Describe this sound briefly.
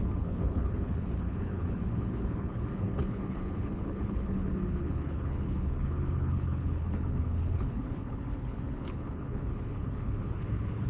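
Road noise inside a moving car at freeway speed: a steady low hum of engine and tyres, its low drone shifting in pitch now and then, with a few faint clicks.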